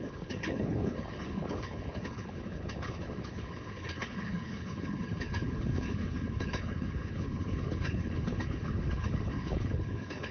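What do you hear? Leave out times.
Railroad speeder running along narrow gauge track: its engine and steel wheels on the rails make a steady running noise with faint clicks.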